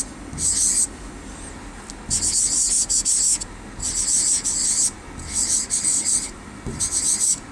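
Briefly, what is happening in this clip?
A pen stylus scratching across a writing tablet in quick, uneven strokes as handwriting is written, short scratchy rasps separated by brief pauses.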